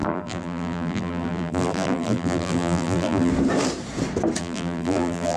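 A Pyrex glass measuring cup is set down on a wooden table with one sharp knock, about a third of half a second in. From about one and a half seconds in, an irregular run of clicks and rustles follows as the cardboard box and its packing are handled to get the next cup out.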